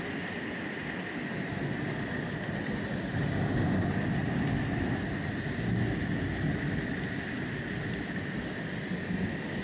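Heavy downpour of rain falling steadily, an even hiss, with a low rumble swelling briefly about three and a half seconds in.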